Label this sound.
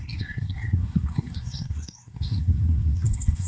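wind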